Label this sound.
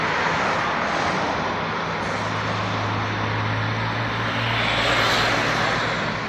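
car traffic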